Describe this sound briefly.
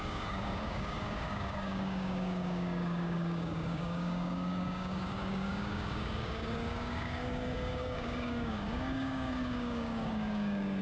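Sport motorcycle engine heard from on board at track speed.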